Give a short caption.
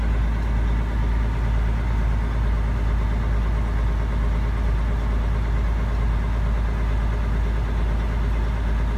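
Mack R600 truck's diesel engine idling steadily, a strong even low rumble heard from inside the cab.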